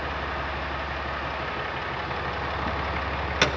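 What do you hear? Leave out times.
2018 Ram 2500's 6.7-liter Cummins turbo-diesel inline-six idling steadily and smoothly.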